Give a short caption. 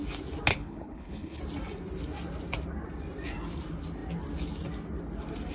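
Soft, squishy handling sounds of hands kneading crumbly fresh paneer into a ball on a steel plate, with a few short sharp clicks.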